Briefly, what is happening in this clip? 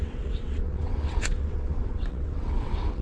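Low rumble of wind buffeting the microphone outdoors, with a few scattered sharp clicks and rustles.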